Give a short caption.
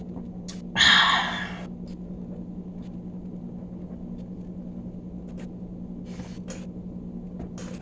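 A person gulping water from a plastic cup: faint swallows and small mouth clicks over a steady low hum.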